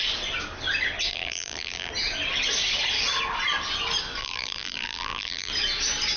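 A roomful of small cage birds, zebra finches among them, chirping and calling in a dense, overlapping chatter of short high calls.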